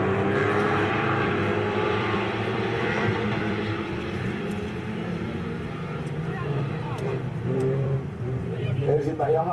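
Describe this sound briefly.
Several folk-race cars racing on a circuit, their engines revving up and down over one another as the pack works through the corners.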